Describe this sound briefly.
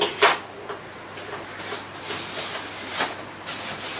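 Unpacking noise from polystyrene foam packing and plastic strapping: short, irregular squeaks, scrapes and rustles as the straps are cut and the foam end blocks are worked off a plastic-wrapped aquarium.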